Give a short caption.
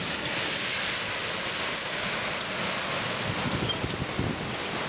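Heavy rain pouring down onto a paved street and sidewalk, a loud, steady hiss of downpour.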